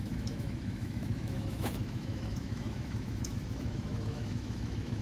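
Tractor engine running steadily with a low rumble, and a single sharp click about one and a half seconds in.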